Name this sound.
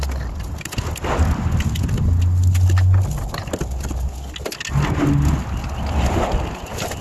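hand tools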